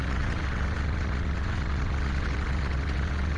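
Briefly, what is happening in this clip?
Predator 212cc single-cylinder four-stroke inboard engine running loud and steady, driving the canoe's propeller shaft.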